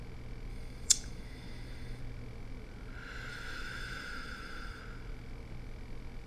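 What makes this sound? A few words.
room tone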